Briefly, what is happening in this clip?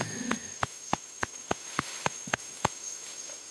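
A gorilla's low grunting call.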